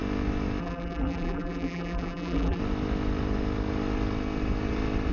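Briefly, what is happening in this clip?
Honda CRF250L's single-cylinder four-stroke engine running at a steady cruise, its note holding one pitch, over a low rumble from the ride along a gravel road.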